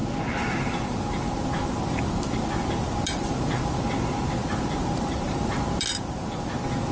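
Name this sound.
hobby tools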